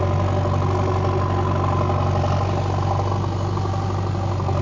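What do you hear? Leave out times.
JCB 3DX backhoe loader's diesel engine running steadily with a low drone as the machine works its front loader bucket in sand.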